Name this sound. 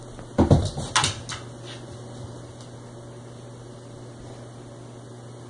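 cat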